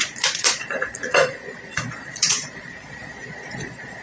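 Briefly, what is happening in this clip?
Wooden spoon tapping the skin of a halved pomegranate to knock the seeds out onto a plate.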